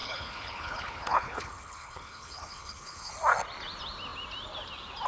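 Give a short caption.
Mallard ducklings peeping faintly and repeatedly.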